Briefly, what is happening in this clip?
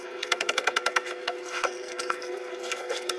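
A bed being made: pillows and bedding handled.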